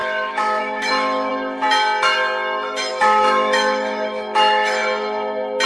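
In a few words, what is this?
church bell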